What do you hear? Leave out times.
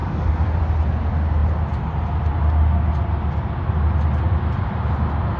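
Mazda 323F V6 engine idling steadily, a constant low hum heard through its stainless exhaust from just below the tailpipes.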